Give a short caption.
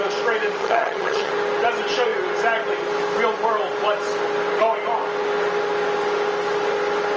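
1.5 HP Penn State Industries two-stage dust collector running with a steady whine and a rush of air through the hose.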